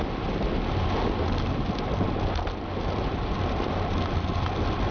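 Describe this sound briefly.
Steady wind buffeting on the microphone while riding a cross bike along a road, a loud low rumble with road noise mixed in.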